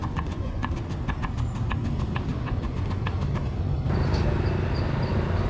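A metal spatula clinks against a wok in a quick, steady rhythm, about three strikes a second, over a steady low rumble. A little over three and a half seconds in, the clinking stops and a denser hissing takes over.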